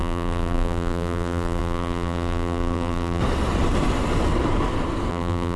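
Steady rush of wind and road noise from a small motorcycle on the move, a continuous low rumble with no breaks.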